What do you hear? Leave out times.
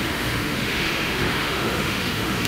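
Caledonian Railway '439' class 0-4-4 steam tank locomotive moving slowly.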